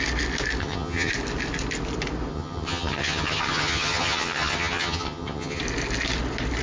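Sunflower seeds shaken from a plastic measuring scoop onto salads in plastic containers, a scatter of light clicks and taps. Around the middle the plastic seed bag crinkles as the scoop goes back in for more. A steady low hum runs underneath.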